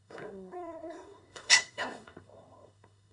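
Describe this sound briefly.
Chihuahua puppies play-fighting.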